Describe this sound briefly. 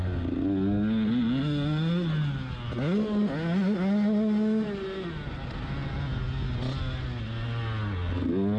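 KTM SX 125 single-cylinder two-stroke motocross engine revving hard, its pitch climbing and dropping again and again as the throttle is opened and shut around the track.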